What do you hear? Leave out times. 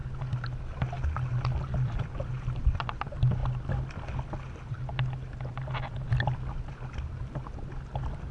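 Seawater splashing and sloshing right at the surface from a swimmer's kicking just ahead.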